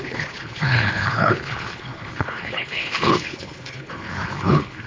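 A boy's loud snoring snorts, four or five short throaty ones about a second and a half apart, with a single click midway.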